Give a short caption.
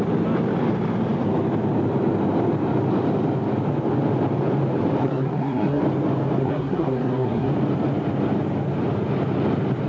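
Several dirt late model race cars' V8 engines running around a dirt oval in a steady, continuous drone.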